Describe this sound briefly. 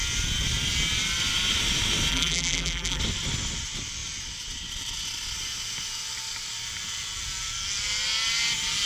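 Go-kart engine heard from on board at racing speed, revving up along the straights and dropping off into the corners several times over.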